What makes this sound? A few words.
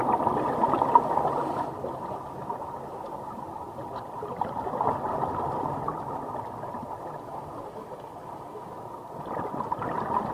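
scuba bubbles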